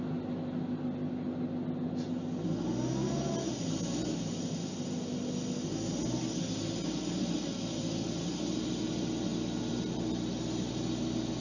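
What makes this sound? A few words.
air compressor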